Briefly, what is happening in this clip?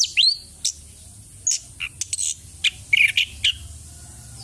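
Chestnut-capped thrush (anis kembang) singing vigorously while in moult: a rapid, varied stream of high chirps, whistles and trills.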